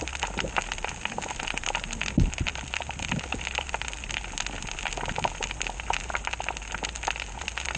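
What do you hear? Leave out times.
Underwater reef crackle from snapping shrimp: a dense, steady scatter of sharp clicks and pops.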